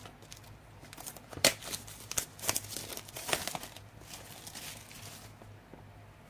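Packaging crinkling and rustling as it is handled and unwrapped: a run of irregular crackles with a sharp one about one and a half seconds in, dying away after about five and a half seconds.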